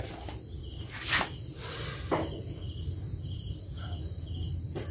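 Steady high-pitched chirring of crickets over a low rumble, with a couple of soft clicks.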